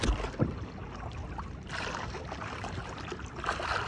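Water sloshing and lapping against the hull of a small wooden outrigger boat on choppy sea, swelling twice, with a few knocks from the boat itself in the first second.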